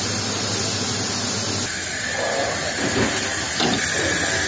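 Steam locomotive of the Nilgiri Mountain Railway venting steam in a steady, loud hiss, with two short metallic knocks about three and four seconds in.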